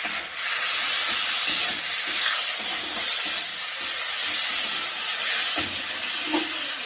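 Onion, tomato and spice masala sizzling in hot oil in a steel kadai, stirred with a metal spatula that scrapes across the pan in repeated strokes.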